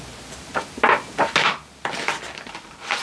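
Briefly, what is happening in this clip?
Paper pages of a large colouring book being flipped by hand: a run of soft paper flicks.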